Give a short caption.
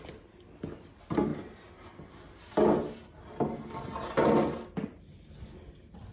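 Timber wall studs knocking and scraping against the wooden frame as they are moved and fitted into place: a run of irregular wooden knocks, some sharp, a few drawn out like a board sliding.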